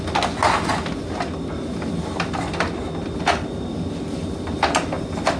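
Irregular light plastic clicks and knocks from a toy Dyson vacuum cleaner being handled as its dust bin is emptied.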